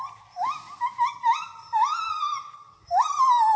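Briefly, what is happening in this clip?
Gibbons singing: a run of short rising whoops that come faster and grow longer.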